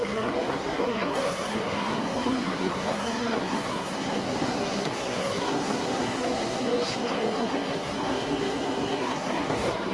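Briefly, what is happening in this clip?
700 series Shinkansen train departing, its cars rolling past with a steady running noise and a faint hum.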